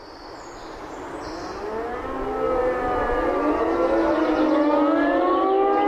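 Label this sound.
siren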